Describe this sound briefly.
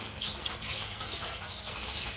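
Many small birds chirping continuously in a dense chorus of short, quick calls, over a steady low hum.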